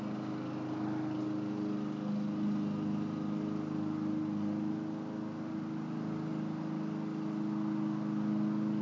Moss Lane
grass cutting machine, cars, birds, bicycle